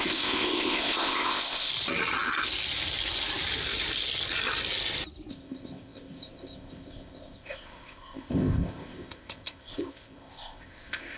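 Water from a tap pouring onto drumstick flowers in a plastic colander while a hand stirs them. The sound cuts off suddenly about halfway through and drops to a much quieter background with faint bird chirps and a few light clicks.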